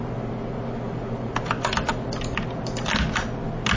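Computer keyboard keys pressed in short, irregular clusters while working in 3D modeling software. The clicks start about halfway through and grow louder and more frequent near the end, over a faint steady hum.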